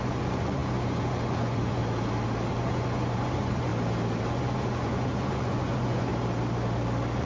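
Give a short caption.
Cessna 150H's four-cylinder Continental O-200 engine and propeller droning steadily, heard inside the cabin on approach to landing.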